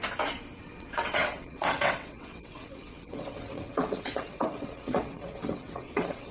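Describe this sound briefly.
Wooden spatula scraping and knocking against a nonstick pan while stirring diced carrots frying in olive oil, with a faint steady sizzle underneath.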